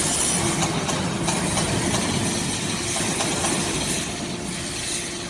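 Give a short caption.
Metal-chip conveyor feeding a hydraulic briquetting press, rattling and scraping steadily as the chips ride up its steel slats, with a machine hum underneath.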